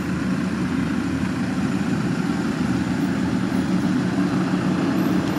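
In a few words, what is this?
engine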